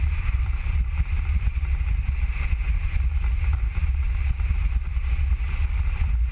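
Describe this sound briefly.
Mango velomobile riding along a road: a steady low rumble with a hiss on top from its rolling and the wind over the shell, unbroken throughout.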